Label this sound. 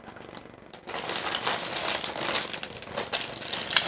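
plastic bag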